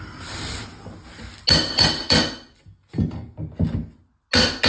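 Claw hammer striking a metal laminate pull bar, knocking the last strip of laminate flooring tight into its joint against the wall. There are three quick ringing strikes about one and a half seconds in, a few softer knocks, then two more strikes near the end.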